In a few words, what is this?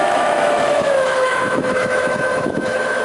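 vehicle engine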